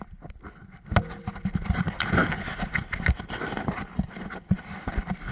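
Clattering knocks, clicks and scrapes of things striking the small jonboat, a sharp knock about half a second in and a dense run of clatter after it.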